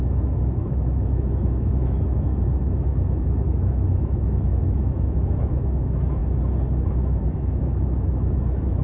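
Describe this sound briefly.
Alexander Dennis Enviro500 double-decker bus (Euro 5) cruising at highway speed, heard from the lower deck: a steady engine drone and road and tyre noise, with a faint high steady whine running through it.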